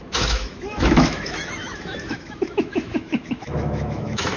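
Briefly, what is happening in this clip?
People's voices and laughter from home-video clips, broken by a few sharp knocks.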